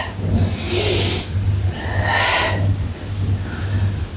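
A woman's forceful exhalations through the mouth during weighted abdominal crunches, about three short breaths spaced a second or so apart, each puffed out on the effort of a lift.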